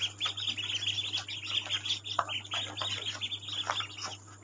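A group of ducklings peeping: many short, high chirps in quick overlapping succession, thinning out near the end, over a steady low hum.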